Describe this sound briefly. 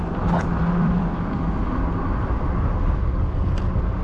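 Steady riding noise from a Rad Runner Plus e-bike on a paved path: wind rumbling on the microphone and tyres rolling, with a steady low hum throughout.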